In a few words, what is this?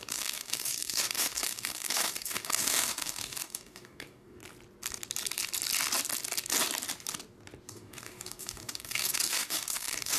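card pack wrapper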